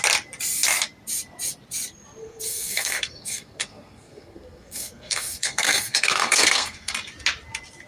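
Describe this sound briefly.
Aerosol spray paint can hissing in short bursts against a wall, with sharp metallic clicks between them from the can's mixing ball rattling.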